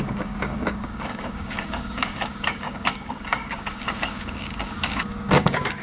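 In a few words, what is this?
hand tools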